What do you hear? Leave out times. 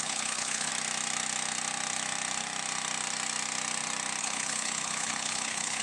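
Small engine running steadily, driving a mini fish-feed pellet extruder as it presses out floating pellets.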